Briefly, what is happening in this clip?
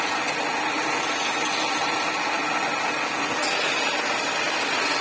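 Wood lathe running steadily with a constant motor whine while a turning tool scrapes the spinning wooden handle.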